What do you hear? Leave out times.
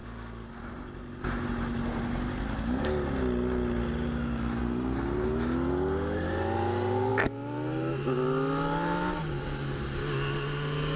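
2009 Kawasaki ZX-6R's inline-four engine pulling away from a stop.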